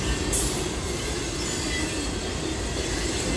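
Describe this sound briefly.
Freight train of autorack cars rolling past, a steady rumble with wheel clicks over the rail joints, fading away.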